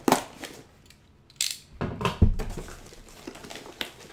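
Toy packaging being opened and handled, crackling and crinkling in a series of short bursts, with a dull thump about two and a half seconds in.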